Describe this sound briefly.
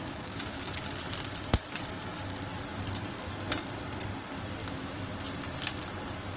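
Oil sizzling steadily in a frying pan around a frying egg-and-oyster omelette.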